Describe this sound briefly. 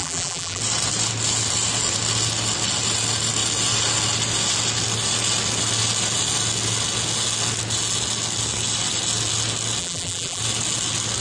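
Wire-feed (MIG) welding arc on steel: a steady crackling sizzle over a low hum, with a few short louder surges.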